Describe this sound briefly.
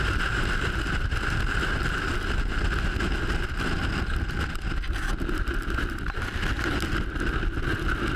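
Strong mountain wind buffeting the camera microphone, a loud steady rumble.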